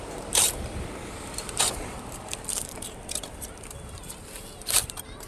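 A few short scrapes and crackles of dry palm frond bases and fibre being gripped and pulled, and a tapping knife scraping against them, the loudest about half a second in and near the end.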